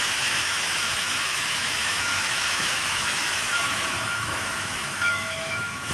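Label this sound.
steam locomotive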